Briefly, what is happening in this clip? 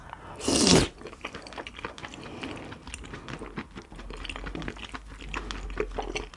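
Close-miked eating of crab: crab shell crunching and cracking and the meat being chewed, in a dense run of small sharp cracks.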